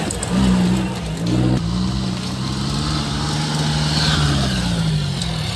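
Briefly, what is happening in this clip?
Modified Willys jeep's engine running under throttle on a dirt track, its note dropping and climbing several times as the revs change.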